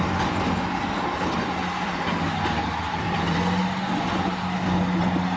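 Eight-wheel dump truck's diesel engine running steadily while its tipper bed is raised to dump earth, the engine note rising slightly about halfway through.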